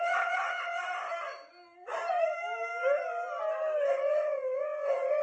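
Huskies howling: one held howl for about two seconds, a brief break, then a long howl whose pitch slides up and down.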